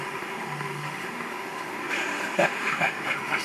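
Steady low hum of a small aquarium's filter unit with a faint whine, joined from about halfway by several short breathy sounds.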